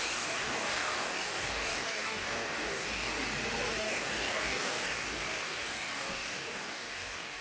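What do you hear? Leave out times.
Steam locomotive standing still and venting steam in a steady, loud hiss.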